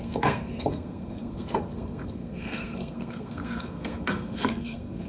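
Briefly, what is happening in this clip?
Kitchen utensils, a wooden spatula and a slotted turner, scraping and clicking against a glass baking dish as a square of crisp-edged baked ziti is pried loose. The clicks come irregularly.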